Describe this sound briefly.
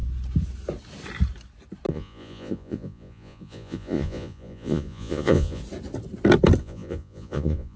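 A new pleated cabin pollen filter being bent and pushed by hand into its plastic housing under an Audi Q3's dashboard.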